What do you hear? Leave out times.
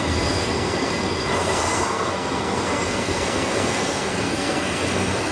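Freight train of double-stacked intermodal container cars rolling past, a steady rumble of wheels on rail. Over it, several high steel-wheel squeals keep starting, stopping and changing pitch.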